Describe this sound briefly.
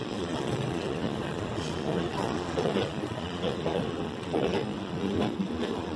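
Indian Railways passenger coaches rolling past, with wheels clattering over the rail joints in irregular knocks over a steady rumble.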